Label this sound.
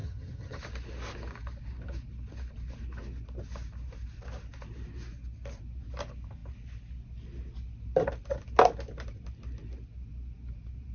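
tissue paper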